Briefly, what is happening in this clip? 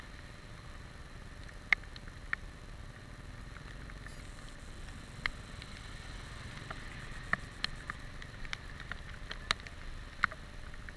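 Raindrops ticking irregularly on the camera over the steady rumble and wet-road hiss of a moving motorcycle, with a few sharper clicks.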